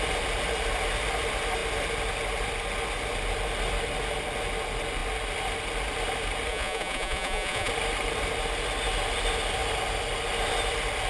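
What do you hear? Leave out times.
Yamaha Ténéré motorcycle engine running at a steady cruising speed, with wind noise from riding at speed, heard from the rider's position.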